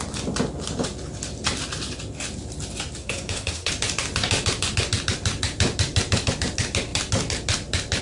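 A ball of crumpled aluminium foil dabbed repeatedly onto soft fondant to give it a grass-like texture: quick crinkly taps, several a second, getting faster and louder about three and a half seconds in.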